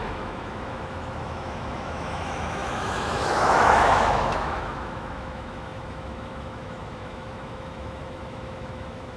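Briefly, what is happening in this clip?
Several cars passing by in turn on the road, each swelling and fading away, the loudest one late on.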